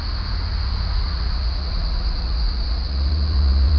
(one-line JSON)
{"title": "內山公路, Longtan Dist., Taoyuan City - Next to the road", "date": "2017-07-25 06:34:00", "description": "Next to the road, Traffic sound, Cicadas", "latitude": "24.83", "longitude": "121.20", "altitude": "277", "timezone": "Asia/Taipei"}